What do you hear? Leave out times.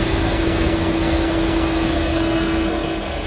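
V/Line N-class diesel locomotive and its passenger carriages rolling past close by.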